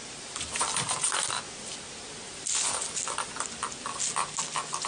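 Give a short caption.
A kitten batting at a plastic cat toy: irregular bursts of plastic clattering and rustling, with a few sharper clicks.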